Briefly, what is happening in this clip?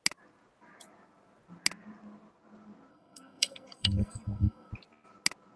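Computer mouse clicking.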